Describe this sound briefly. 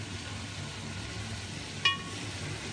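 Chicken pieces frying in oil over a high gas flame in an aluminium pot, a steady sizzle as they are stirred with a spatula.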